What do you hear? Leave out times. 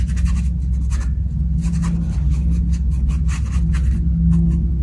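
Acrylic paint being worked onto a painting surface: a tool scratching and rubbing in many quick, irregular strokes over a steady low hum.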